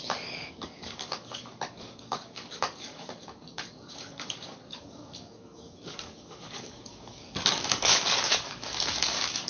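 Ballpoint pen scratching and tapping on a paper worksheet as a child traces and colours, in small irregular ticks, then louder paper rustling near the end.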